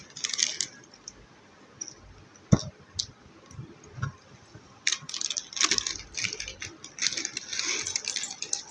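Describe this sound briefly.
Plastic instant-noodle wrapper crinkling and tearing in the hands, in intermittent bursts.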